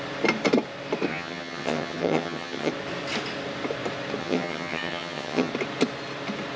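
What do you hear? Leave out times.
Irregular metallic clicks and knocks of Ford 10R140 transmission parts, a bearing and planetary gearset, being handled and fitted during assembly, over a steady shop hum.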